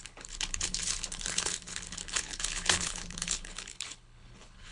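Plastic wrapper of a trading-card pack crinkling as it is torn open and pulled off the cards: a dense run of crackles that dies down about four seconds in.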